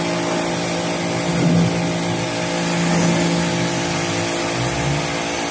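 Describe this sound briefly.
WAP Combate 2600 electric pressure washer running steadily, its induction motor and pump giving a steady hum under the hiss of the high-pressure water jet striking a concrete floor.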